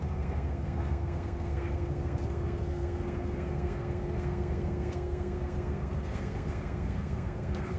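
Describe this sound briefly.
Inside a city bus cruising at speed.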